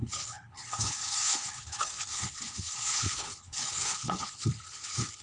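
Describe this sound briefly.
Paint containers and supplies being handled: irregular knocks and clicks.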